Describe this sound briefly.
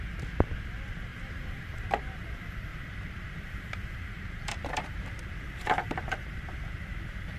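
Scattered short taps and knocks as a freshly hooked fish is landed and handled on a bamboo platform, over a steady low rumble and faint hiss.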